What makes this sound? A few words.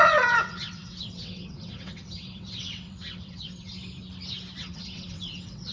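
rooster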